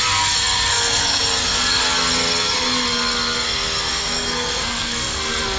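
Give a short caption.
Street traffic with a loud vehicle passing close by.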